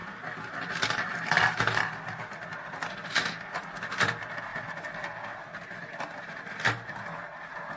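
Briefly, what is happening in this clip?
Marbles rolling around clear plastic marble-run funnel bowls, a continuous rolling rattle broken by frequent sharp clicks as they hit one another and drop into the tubes.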